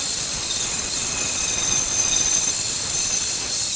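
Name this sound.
angle grinder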